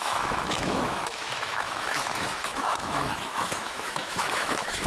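Ice hockey skate blades scraping and carving on the ice, with a few sharp clacks along the way.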